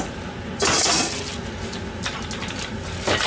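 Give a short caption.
Dishes and utensils being put away at a kitchen sink: scattered clinks and knocks of crockery and cutlery.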